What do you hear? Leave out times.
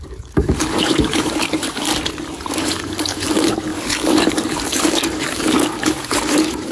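Wet, dye-soaked cotton fabric being pulled and lifted out of a plastic bucket, with liquid sloshing and dripping.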